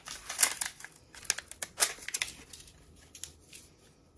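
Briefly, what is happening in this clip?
Clear plastic packaging crinkling and crackling as it is pulled open by hand.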